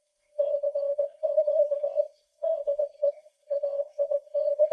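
Morse code (CW) keyed as a steady mid-pitched tone, short and long elements sent in groups with brief pauses between them, starting about half a second in.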